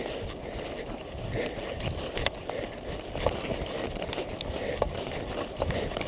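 A runner's footsteps through forest undergrowth, with blueberry shrubs and branches brushing past and the odd sharp snap of twigs.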